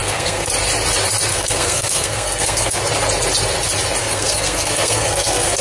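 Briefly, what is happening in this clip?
Egg-dipped potato cutlets (aloo tikki) shallow-frying in oil on a flat griddle (tawa).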